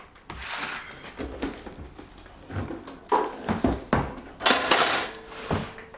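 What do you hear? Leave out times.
Unboxing handling noise: irregular knocks and thunks with rustling of plastic wrapping as the plastic-wrapped portable water heater unit is set down on a counter and parts are pulled from the box.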